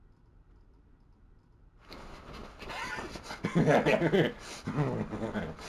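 A man laughing without words, starting about one and a half seconds in and loudest near the middle, after a couple of seconds of low hiss.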